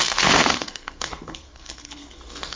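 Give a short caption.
Cellophane wrappers of trading-card cello packs being crinkled and torn open by gloved hands.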